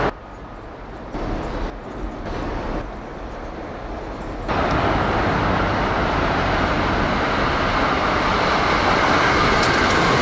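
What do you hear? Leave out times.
JR West electric commuter trains, a 223-series special rapid among them, running past on the four-track line: a loud, steady rumble of wheels and motors on the rails.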